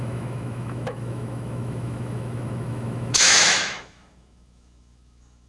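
A 30mm high-explosive round detonating on a target boat: a single loud, sharp bang about three seconds in, lasting under a second, over a steady hiss and low hum of the field recording. The sound cuts off suddenly to near silence right after the bang.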